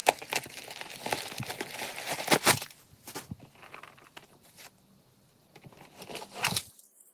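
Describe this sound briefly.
Hands handling a small leather handbag up close: scattered light clicks and taps from its metal zip pulls and hardware.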